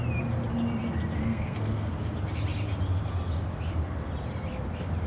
Rue Léon Jouhaux, Toulouse, France - Jolimont 01
ambience Parc
Captation ZOOM h4n
France métropolitaine, France, 10 April 2022